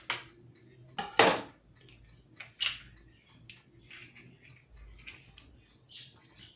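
Sharp taps and clinks against ceramic bowls as an egg is knocked on the rim of a bowl and cracked into minced meat. The loudest knocks come about a second in, followed by lighter taps.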